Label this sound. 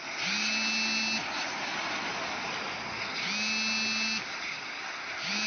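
horn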